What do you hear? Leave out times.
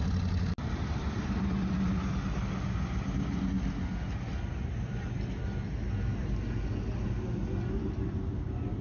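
Engines of classic cars and trucks running as they drive slowly past, in about three separate shots that change abruptly.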